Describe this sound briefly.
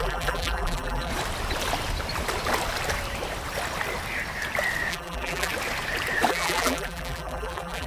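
Open-water sounds: river water splashing and lapping over a steady low rumble.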